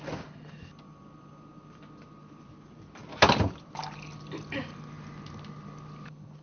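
Water poured from a Brita filter pitcher into a drinking glass. A refrigerator door is handled at the start, and there is a single sharp knock about halfway through, the loudest sound.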